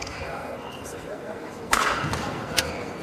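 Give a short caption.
Sports-hall ambience between badminton rallies: indistinct voices with scattered sharp knocks and thuds, about six over the stretch, in a large reverberant hall.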